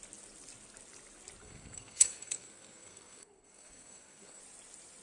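Steel ladle stirring jackfruit curry in an aluminium kadhai, with two sharp metal clinks about two seconds in, over a faint steady hiss. The sound drops out briefly past the middle.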